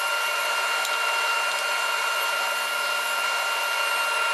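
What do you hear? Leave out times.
Table saw running steadily with a high, even whine.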